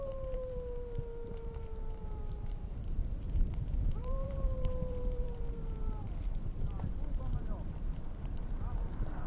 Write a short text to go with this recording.
Yagis antenna array near the 3rd valley, dogsled huskies crying, snowplow, rain on snow.